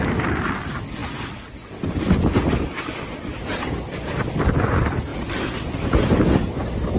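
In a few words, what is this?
wind noise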